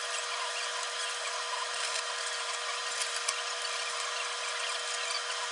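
Flux-core MIG welder (Hitbox HIM200) striking short tack welds: a few brief bursts about half a second, two and three seconds in, over a steady high hiss.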